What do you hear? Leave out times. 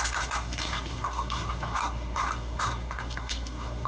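Plastic kinetic sand tools and molds clicking and clattering as they are handled.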